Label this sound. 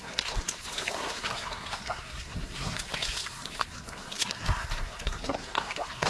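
wind and water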